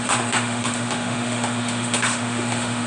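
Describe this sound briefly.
Metal spoon clicking and scraping against a plastic food tub as it scoops up binignit.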